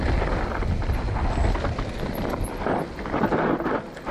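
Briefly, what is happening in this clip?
Wind buffeting the camera microphone while riding fast down a rough trail.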